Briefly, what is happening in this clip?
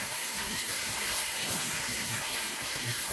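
Steady rushing background noise in a machine shop, even and unbroken, with no distinct taps or machine rhythm.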